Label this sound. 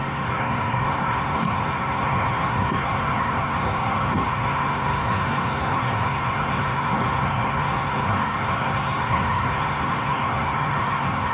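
gear motor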